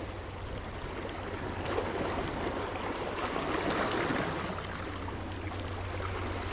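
Steady rush of sea water washing, with a low rumble underneath.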